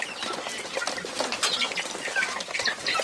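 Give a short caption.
A flock of kienyeji chickens and pigeons calling: a dense run of short, high chirps and clucks.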